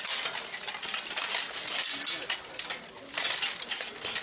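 Steel longswords clashing and plate armour clanking as two armoured fighters spar: a string of sharp metallic strikes with ringing, loudest about two seconds in.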